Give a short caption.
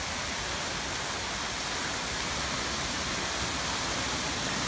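Reidbach waterfall, a thin cascade over mossy rock ledges, splashing into a shallow pool: a steady rush of falling water that grows gradually louder.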